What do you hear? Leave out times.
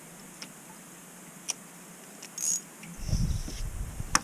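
Sparse light clicks and taps from handling a spinning rod and reel while a hooked baitfish is cast out.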